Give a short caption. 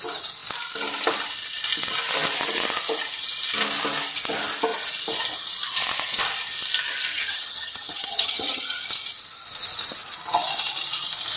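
Garlic and ginger sizzling steadily in hot oil in a wok, stirred with a wooden spatula that scrapes and knocks against the pan again and again.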